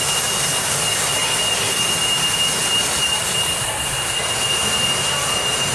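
Transit bus running with a low diesel rumble, a steady high-pitched whine held over it.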